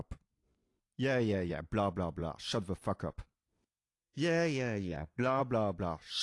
Speech > Solo speech
Subject : A mid 20s dude saying Yeah Yeah Yeah blah blah blah shut the fuck up. Date YMD : 2025 06 05 - 16h Location : Albi France Hardware : Tascam FR-AV2, Shure SM57 with A2WS wind-cover. Weather : Sunny day, mostly blue ideal pockets of clouds. 23°c 10km/h wind. Processing : Trimmed and Normalized in Audacity. Probably some fade in/out.